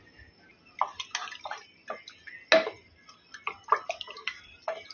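A wooden spatula stirring thick chickpea curry in a pressure cooker. Starting about a second in, it makes an irregular run of wet sloshes and squelches, with light knocks against the pot.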